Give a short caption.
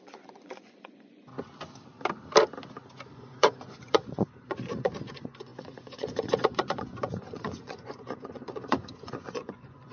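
Scattered clicks, clinks and knocks of metal and plastic parts being handled in a pickup's engine bay as a replacement alternator is fitted and its wiring connected.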